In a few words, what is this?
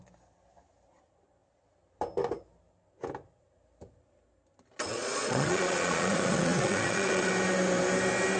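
blender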